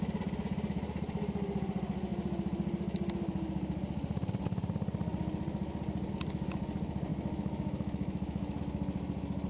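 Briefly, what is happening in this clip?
Go-kart engine running close to the microphone as the kart laps the track, with a rapid, even pulsing throughout.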